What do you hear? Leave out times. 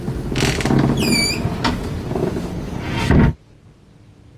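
Household handling sounds: scattered knocks, clicks and clinks.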